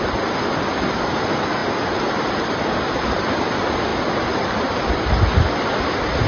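Muddy floodwater rushing down a swollen river: a steady rushing noise. Wind buffets the microphone briefly about four and a half seconds in.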